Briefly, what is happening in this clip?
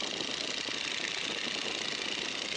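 Boeing Stearman biplane's seven-cylinder Continental radial engine running steadily at climb power in flight, under a continuous rush of wind over the open cockpit.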